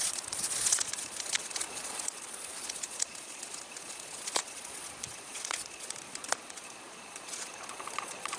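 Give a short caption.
Crunching, crackling footsteps and rustling of someone walking over dry ground, an uneven run of sharp clicks with no steady rhythm.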